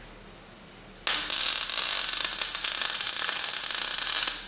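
MIG welder's arc crackling for about three seconds as a tack weld is laid on steel. It starts about a second in and stops shortly before the end.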